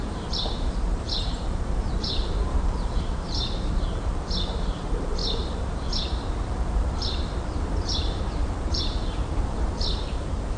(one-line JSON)
{"title": "Ein Tag an meinem Fenster - 2020-04-01", "date": "2020-04-01 17:20:00", "latitude": "48.61", "longitude": "9.84", "altitude": "467", "timezone": "Europe/Berlin"}